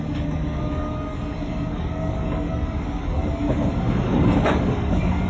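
Odakyu 3000-series electric train running, heard from inside the car: a steady rumble of wheels on rail with the traction motors' steady humming tones. About four seconds in there is a louder clatter of the wheels.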